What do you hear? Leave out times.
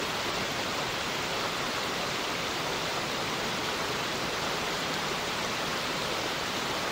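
Steady rush of a low, wide spring-fed waterfall, with groundwater pouring out through gaps in a mossy rock face.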